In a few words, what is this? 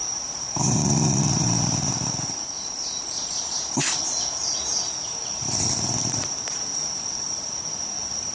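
dog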